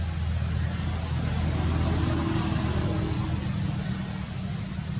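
A low, steady rumble with a faint hum that swells about two seconds in and then eases.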